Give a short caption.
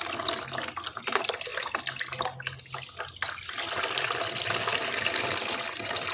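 Liquid pouring through a mesh sieve and splashing into a plastic basin as a fermented poultry-manure soak is ladled through it with a plastic dipper and strained.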